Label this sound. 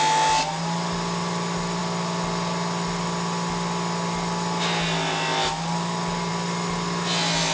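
bench buffer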